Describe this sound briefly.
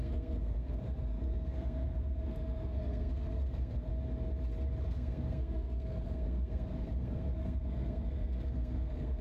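Cabin noise of an Embraer E175LR taxiing: its General Electric CF34 turbofans running at idle with two steady tones over a loud, low rumble of the airframe and wheels rolling on the taxiway.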